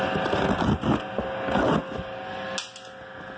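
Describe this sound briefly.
Cardboard shipping boxes being handled and shifted: irregular rustles, scrapes and knocks, some in quick clusters, over a steady background hum.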